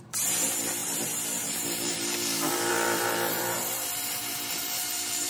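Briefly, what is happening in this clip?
Handheld electric polisher spinning a foam pad against a plastic lightbar lens, polishing it after wet sanding.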